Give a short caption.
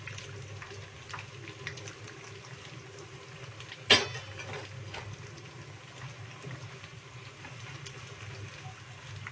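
Tapioca-battered tofu pieces deep-frying in hot cooking oil in a wok: a steady sizzle.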